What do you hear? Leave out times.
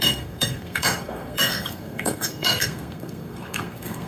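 Eating sounds: chewing of pasta and meatballs in tomato sauce, with a knife and fork clicking and scraping on a plate.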